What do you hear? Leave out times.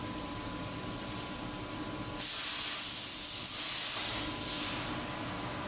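UMMAK CNC plasma cutting table at work.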